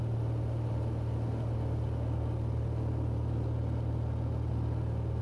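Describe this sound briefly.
Cessna 172's piston engine and propeller running steadily, heard inside the cabin.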